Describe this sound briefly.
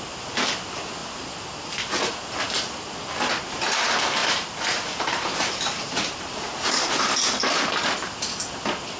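Scattered clicks, knocks and rustles of a person moving about and handling objects.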